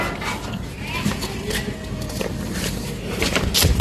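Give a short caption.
Metal clanks and rattles of a steel bar gate's sliding bolt being drawn and the gate opened.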